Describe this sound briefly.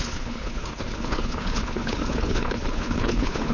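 Mountain bike riding fast over a rough trail: tyres rumbling over the ground and the bike rattling, with many sharp knocks from roots and rocks.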